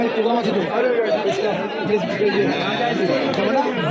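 Indistinct background chatter of several people talking at once, fairly faint, with no one voice standing out.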